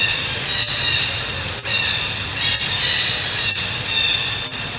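Monkeys giving high-pitched, drawn-out calls, several overlapping, over a steady low rumble.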